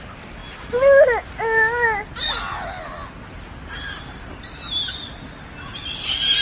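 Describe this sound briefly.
Mallard ducks quacking and gulls calling in short bursts.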